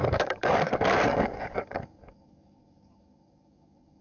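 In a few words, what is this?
aquarium pump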